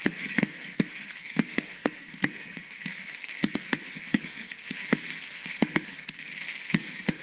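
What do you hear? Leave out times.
Aerial fireworks bursting.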